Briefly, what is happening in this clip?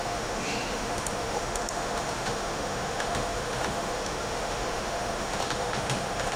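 Computer keyboard typing.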